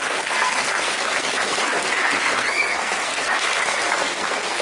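Crowd of schoolchildren applauding steadily, many hands clapping at once.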